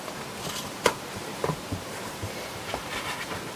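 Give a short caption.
Scattered scuffs and taps of a climber's rubber-soled shoes and hands on granite, irregular.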